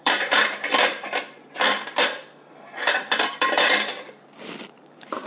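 A metal spoon clinking and scraping against a wok in several short bursts, the metal ringing faintly after some of the knocks.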